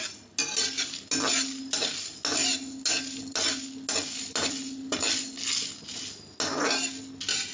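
Stainless steel spatula scraping and stirring coriander seeds, cumin and dried red chillies as they dry-roast in a metal pan, at about two strokes a second. A low steady ring sounds under many of the strokes.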